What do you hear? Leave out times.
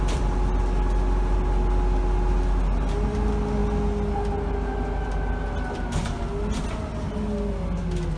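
Alexander Dennis Enviro 400 double-decker bus heard from inside the passenger cabin while under way: a low engine and road rumble with a steady drivetrain whine.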